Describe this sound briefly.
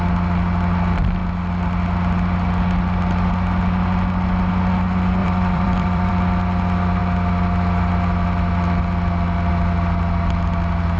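BMW K1600 motorcycle's inline-six engine running at a steady cruise, heard from a camera mounted on the bike. It gives a steady low drone whose pitch barely changes.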